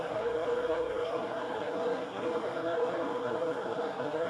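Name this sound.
fan motor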